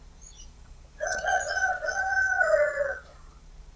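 A rooster crowing once, a single call about two seconds long that drops in pitch at the end.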